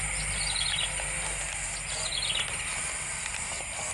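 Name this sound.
bird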